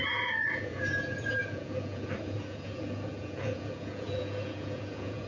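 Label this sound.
rooster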